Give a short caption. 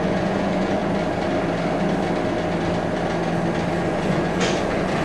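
Steady mechanical hum with several held tones that shift in pitch now and then, growing a little louder.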